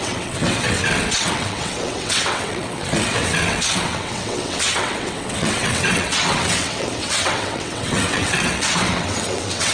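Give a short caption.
Automatic multi-lane shaped-sachet packing machine running.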